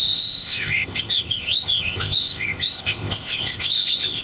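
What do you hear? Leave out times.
Caged songbirds singing: repeated long, high whistled notes, some held level and others gliding up and down, mixed with quick chirps.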